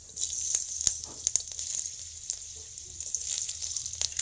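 Chopped garlic, a dried red chilli and black cumin seeds sizzling in a little hot oil in a kadai, with irregular sharp pops and spits.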